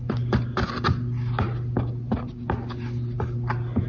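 A piece of cardboard scraping thinned glue across a small plywood panel in short, irregular strokes, faint, over a steady low hum.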